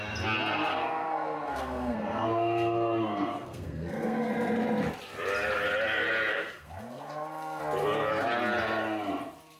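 A calf bawling loudly in three long calls, each rising and then falling in pitch, while it is held and handled by people in a pen for deworming.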